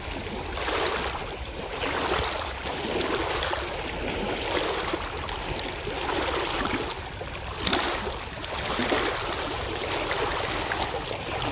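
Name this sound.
water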